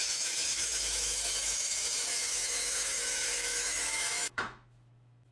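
Power saw cutting through a walnut board, a loud steady cutting noise that cuts off abruptly about four and a half seconds in, followed by faint room tone.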